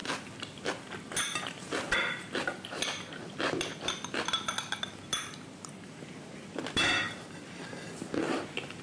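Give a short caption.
Close-up eating sounds: cutlery clinking against dishes in quick, irregular taps, some of them ringing briefly, mixed with crunchy chewing.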